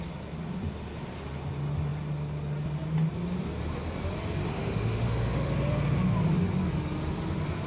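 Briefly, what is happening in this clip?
Scania K230UB bus's five-cylinder diesel engine and ZF automatic gearbox, heard from inside the saloon while the bus is under way. The engine note rises and falls as it accelerates through the gears, with a rising gearbox whine.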